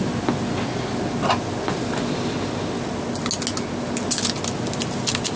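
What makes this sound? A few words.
acrylic parts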